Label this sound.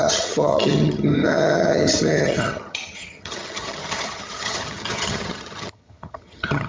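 voice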